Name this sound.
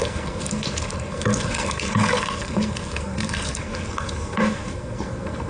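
pouring liquid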